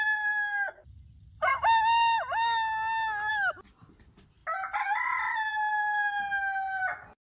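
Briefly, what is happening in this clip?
Roosters crowing in turn, a different bird each time: about six long cock-a-doodle-doo crows one after another, with short silent gaps between them.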